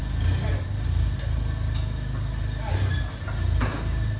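Forklift engine running steadily with a low hum, with a short metal knock near the end.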